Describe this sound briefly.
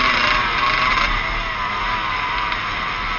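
Dirt bike engine revving up and falling back again and again as it is ridden hard, over steady wind rush on the rider-mounted camera.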